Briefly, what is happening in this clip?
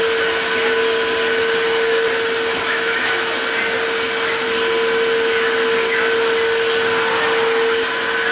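Tineco cordless wet-dry floor washer running as it mops a hard floor: a steady motor hum with a whine over the rush of its suction.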